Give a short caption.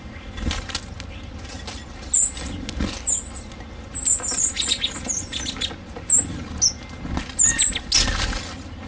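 Sparrows feeding at a seed dish: many short, high chirps and call notes.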